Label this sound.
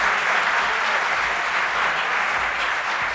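applause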